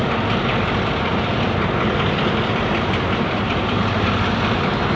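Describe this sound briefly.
Diesel-electric locomotive engine running steadily at the head of a loaded grain train as the train creeps slowly forward.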